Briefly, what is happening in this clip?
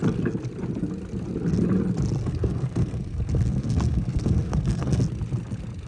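Mountain bike descending a rough forest trail: tyres rumbling over dirt and roots, with the chain and frame rattling and clicking over the bumps, swelling and easing as the ground changes.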